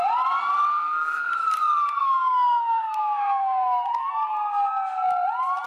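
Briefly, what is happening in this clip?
Fire rescue truck's siren wailing.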